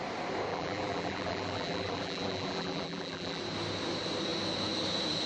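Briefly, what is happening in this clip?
200 series Shinkansen train passing close by: a steady rush of wheel and air noise.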